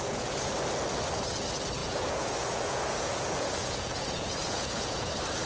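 Outboard motor on a 21-foot flats boat running at cruising speed, with loud, steady wind rush over the microphone as the boat runs across the water.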